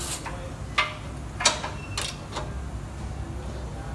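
Hand tools clinking and clicking against metal under a car during engine-mount replacement work: a handful of separate sharp knocks and clicks over a steady low hum.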